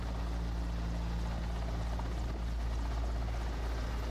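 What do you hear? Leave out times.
Indian Air Force Mi-17 transport helicopter flying low to land: steady beating of the main rotor over the running of its twin turbine engines.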